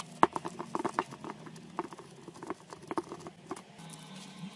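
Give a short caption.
Hands stretching and squeezing white fluffy slime, with soft crackling and small sticky pops; later a spoon stirs a wet slime mixture in a glass bowl.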